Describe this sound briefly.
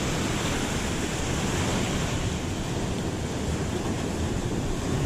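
Ocean surf washing and churning around shoreline rocks, a steady loud rush of water.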